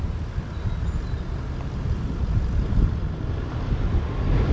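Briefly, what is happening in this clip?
Toyota LandCruiser 79 Series (VDJ79, 4.5-litre V8 turbo-diesel) driving over a bumpy four-wheel-drive track.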